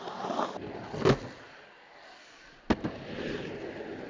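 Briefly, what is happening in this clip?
Skateboard wheels rolling and carving across the concrete of an empty swimming pool, with several sharp clacks and scrapes of the board and trucks striking the coping.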